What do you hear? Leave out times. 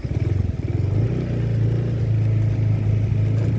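Vehicle engine running steadily while driving over a rutted dirt road, with occasional knocks and rattles from the bumps.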